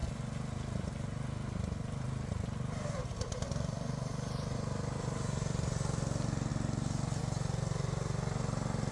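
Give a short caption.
Engine of a walk-behind Hanseo BH-710A bean harvester running steadily under load as it cuts dry soybean stalks.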